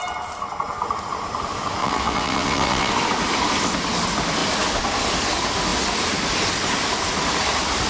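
Trenord electric passenger train passing close by: a steady loud rush of wheels on the rails with a steady tone through it, easing off near the end. A brief high tone rings out right at the start and dies away within half a second.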